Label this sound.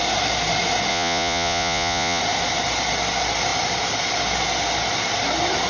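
CNC router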